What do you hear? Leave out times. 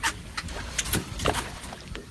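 Water slapping and lapping against the side of a small fishing boat, in irregular sharp splashes and ticks over a steady low rumble.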